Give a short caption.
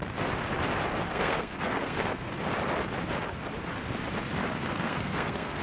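Steady wind rush buffeting the microphone of a moving motorcycle, a loud gusty rumble.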